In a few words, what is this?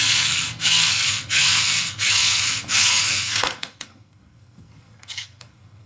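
robot motor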